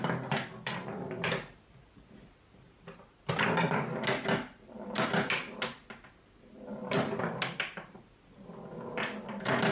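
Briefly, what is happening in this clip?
Homemade wooden pinball game in play: the ball rolls across the plywood playfield and clacks against the wooden flippers, rails and posts, with irregular sharp knocks from flipper hits and a low rolling rumble between them.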